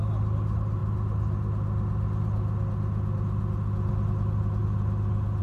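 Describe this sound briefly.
Bristol RELH coach's engine and drivetrain heard from inside the passenger saloon, a steady low drone while under way.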